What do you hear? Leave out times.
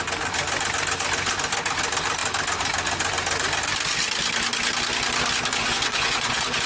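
Old crawler bulldozer's diesel engine running steadily as the machine pushes snow with its blade.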